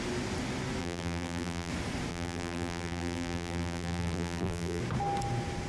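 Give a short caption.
Steady hum of a large indoor garage.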